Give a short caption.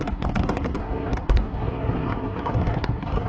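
Castillo aerial fireworks display in its closing barrage: shell bursts and crackle follow one another without a break, so the bangs merge into one continuous din.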